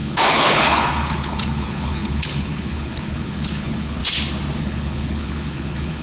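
A single close pistol shot less than half a second in, very loud and ringing off the walls of an indoor range as it dies away, then a few light clicks and a shorter, sharp crack about four seconds in. A steady low hum sits underneath.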